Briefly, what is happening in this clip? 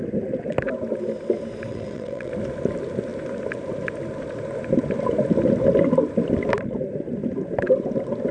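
Underwater sound through a camera housing.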